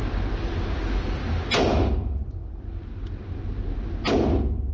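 Two shots from a Kimber 1911 Custom LW pistol in .45 ACP, fired about two and a half seconds apart. Each ends in a short echoing tail in the indoor range, over a steady low rumble.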